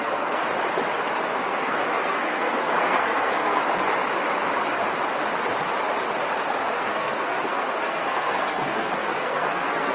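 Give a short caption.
Steady rush of fast river water over rocks.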